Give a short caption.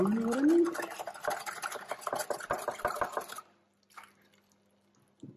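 Wire whisk beating eggs in a glass bowl.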